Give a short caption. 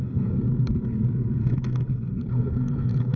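Mountain bike ridden along a bumpy dirt singletrack, heard from a camera carried on the ride.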